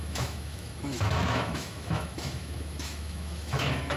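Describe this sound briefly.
Clunks and knocks of a brake caliper and its new piston and rubber dust boot being handled and pressed into place.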